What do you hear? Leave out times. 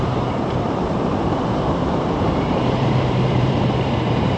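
KTM 1290 Super Adventure's V-twin engine running at speed on a gravel road, mixed with a steady rush of wind and tyre noise.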